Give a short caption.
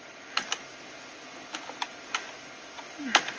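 Separate key presses on a computer keyboard, about a dozen short clicks spread unevenly, several in quick pairs. They step the cursor down a text-mode menu.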